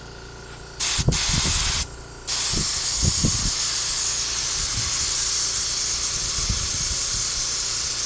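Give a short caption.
Compressed air hissing through the jets and passages of a 1976 Chevy Blazer's carburetor, blowing out gunk, in repeated blasts.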